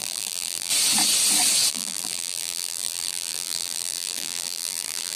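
Steady high-pitched drone of an insect chorus, with a few faint knocks as the milk-can lodong is handled and a sharp click near the end.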